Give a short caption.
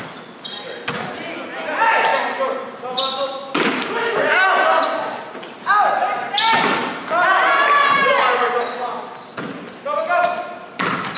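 A volleyball rally in a school gym: the ball is struck again and again with sharp smacks that echo in the hall, while players shout calls throughout.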